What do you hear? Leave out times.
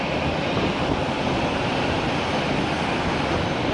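Boeing 767-400ER's twin General Electric CF6-80C2 turbofan jet engines running at low taxi thrust as the airliner rolls along the runway, a steady loud rushing hum.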